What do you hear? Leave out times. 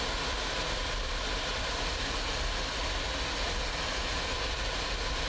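Aircraft engine noise heard from inside an aircraft cabin in flight: a loud, steady drone with a few constant tones over it.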